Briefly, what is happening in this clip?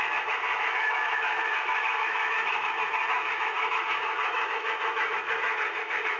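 Freight train hauled by Nickel Plate Road steam locomotive 765 passing close by, with a continuous rattle and clatter of its cars over the rails. The old recording sounds thin, with little bass.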